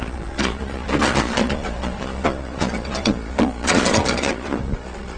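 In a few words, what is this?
excavator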